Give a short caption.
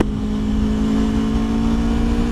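2021 Aprilia Tuono motorcycle engine accelerating hard from a standstill.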